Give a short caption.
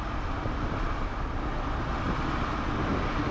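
Loud, steady rushing road and wind noise of a moving vehicle.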